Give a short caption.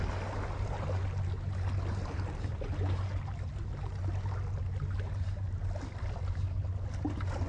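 Sea water lapping and splashing against shoreline rocks, swelling and easing, over a steady low hum.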